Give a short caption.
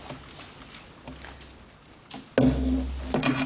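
Handling noise on a lectern microphone: faint scattered clicks.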